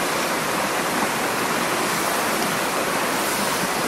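Steady rushing of a flowing river, an even hiss with no distinct events.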